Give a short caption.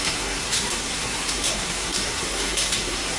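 Irregular light metallic clicks and taps, about a dozen, from hands working a part at a bicycle's rear wheel.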